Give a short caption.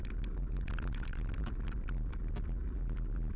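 Wind buffeting the microphone of a camera moving at riding speed.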